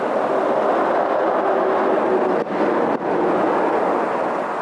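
Steady, loud machine-like rushing noise, broken by two brief dropouts about two and a half and three seconds in.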